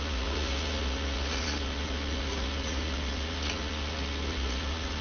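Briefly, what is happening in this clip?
Steady electrical mains hum from a boosted microphone, with a few faint clicks of chewing on a hamburger.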